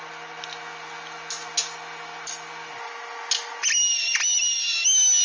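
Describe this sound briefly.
Handheld die grinder with a burr working a weld seam on an aluminium sheet-metal pipe.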